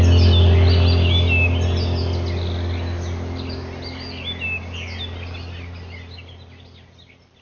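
Birds chirping over a low steady hum, the whole background track fading out evenly until it is gone by the end.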